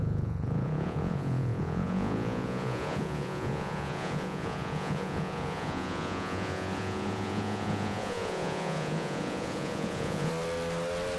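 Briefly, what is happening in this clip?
Onboard sound of a speedway motorcycle's single-cylinder engine.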